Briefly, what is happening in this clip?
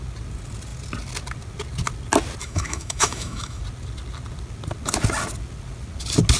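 Paper sticker sheets and planner pages being handled: scattered rustling, peeling and light taps of paper on a desk.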